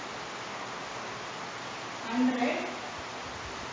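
Steady, even background hiss, with a short vocal sound from a woman about two and a half seconds in.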